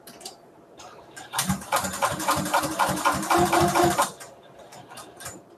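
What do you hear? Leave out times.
Juki sewing machine stitching in three bursts of rapid, even clicking over a motor hum.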